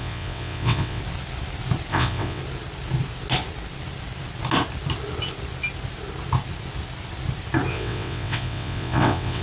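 Hook pick and tension wrench working the pin tumblers of a brass STA-LOCK padlock: faint, irregular metallic clicks, about eight, roughly a second apart, as the pins are lifted under tension.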